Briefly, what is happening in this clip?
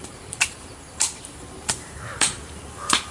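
Cleaver chopping raw turkey on a wooden tree-stump block.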